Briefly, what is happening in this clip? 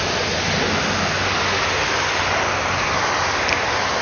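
Water sprayed at low pressure from a soft-wash nozzle onto vinyl siding, rinsing off the cleaning chemical.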